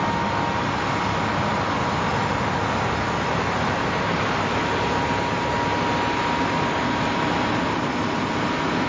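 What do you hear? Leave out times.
Caterpillar 308D mini excavator's diesel engine running steadily under load as its hydraulic drive head turns a steel ground screw into the ground.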